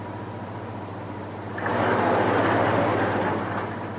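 A large tile display panel in a metal frame sliding along its track: a rolling noise that starts about two seconds in and fades out near the end, over a low steady hum.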